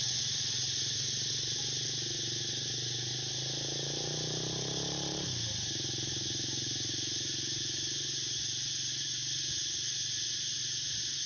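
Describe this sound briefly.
A motorbike engine passing.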